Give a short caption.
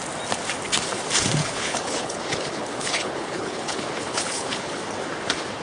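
Footsteps on dry grass and ground, making scattered light crunches and clicks over a faint steady hiss.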